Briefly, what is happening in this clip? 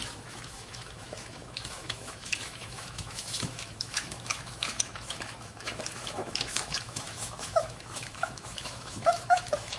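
Dogue de Bordeaux puppies eating wet weaning mash from a shared steel pan: a steady run of small lapping and smacking clicks.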